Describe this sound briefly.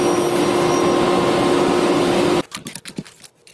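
Sliding table saw running steadily with a constant hum as a cedar post is fed over the tilted blade to cut a dovetail slot.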